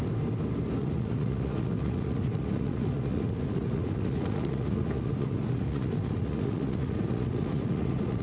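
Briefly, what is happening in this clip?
Cabin noise of an Embraer E190 on its takeoff roll and climb-out, its GE CF34-10E turbofans at takeoff thrust: a steady, heavy rumble with faint steady whining tones above it.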